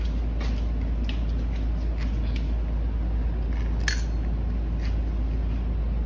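A few faint clicks as the plastic cup is handled, then one sharp clink about three and a half seconds in as two pieces of dry kibble drop into a stainless steel bowl. A steady low hum runs underneath.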